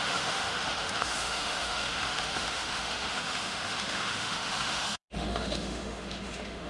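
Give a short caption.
Beer-battered fish strips deep-frying in a pot of hot oil, a steady sizzling and bubbling.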